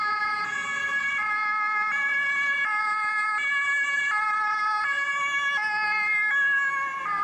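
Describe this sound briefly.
Several German two-tone emergency-vehicle sirens (Martinshorn) sounding at once, each stepping back and forth between two pitches and out of step with the others.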